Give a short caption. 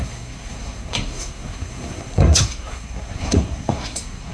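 Irregular knocks, thumps and scrapes from a phone camera being carried and handled on the move.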